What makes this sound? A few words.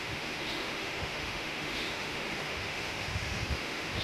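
bird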